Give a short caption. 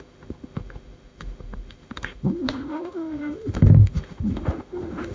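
A cat mewing.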